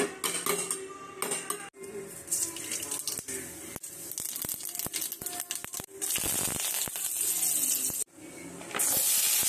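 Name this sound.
frying food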